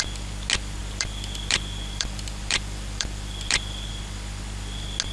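Computer mouse clicking, sharp single clicks about two a second with a pause of about a second and a half near the end.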